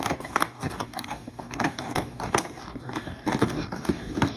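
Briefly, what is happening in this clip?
Clear plastic blister packaging being cut open with scissors and handled, making irregular snips, crackles and clicks.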